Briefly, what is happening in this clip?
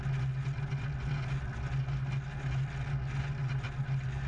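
Wolf Pitts Pro aerobatic biplane's piston engine and propeller running steadily at low power on the ground, heard close up from a camera mounted on the outside of the airframe, with a strong low drone.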